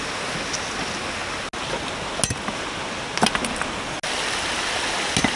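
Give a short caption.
A blade chopping on a wooden block: about eight separate sharp strikes at an uneven pace.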